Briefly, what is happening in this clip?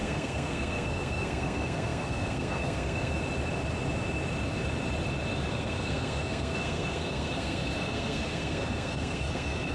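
Class 40 diesel locomotive working a train of coaches: a loud, dense rumble with a steady high turbocharger whistle on top.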